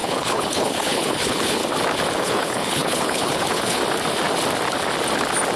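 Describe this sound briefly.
Steady rush of wind on the microphone mixed with tyre and road noise from a bicycle riding downhill at speed.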